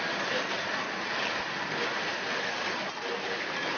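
Shellfish omelettes frying in shallow oil on a large round flat griddle, sizzling and crackling steadily, with metal spatulas scraping and clinking on the griddle.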